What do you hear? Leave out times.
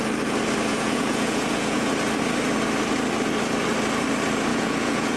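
Woodland Mills HM130MAX portable bandsaw mill running, its 14 hp Kohler Command Pro engine at a steady speed while the band blade makes a pass through an ash log.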